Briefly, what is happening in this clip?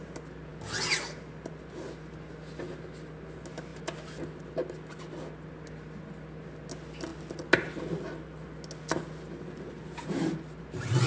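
Small magnetic balls clicking together and rubbing across a tabletop as fingers press and slide them into shape.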